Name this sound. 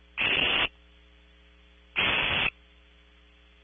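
barn owl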